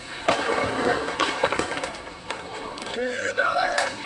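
Skateboard sounds: a sharp board impact about half a second in and two lighter knocks about a second later, over the rumble of rolling wheels. A person's voice calls out near the end.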